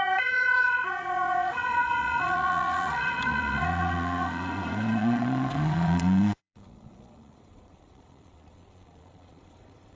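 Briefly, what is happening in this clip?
Ambulance two-tone siren alternating quickly between a high and a low note as the vehicle approaches and passes, its pitch dropping as it goes by, while an engine accelerates with rising pitch.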